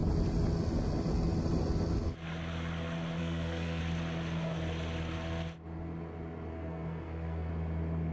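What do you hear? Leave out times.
Outboard motor of a small open fishing boat running steadily under way, with water rushing and splashing along the hull.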